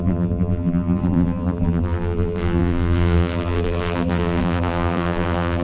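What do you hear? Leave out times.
Helicopter flying low overhead, loud, its rotor beating steadily.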